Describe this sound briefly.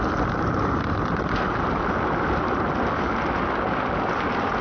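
DN iceboat sailing: its steel runners hiss and rumble steadily over the ice, mixed with rushing wind, at a constant loud level throughout.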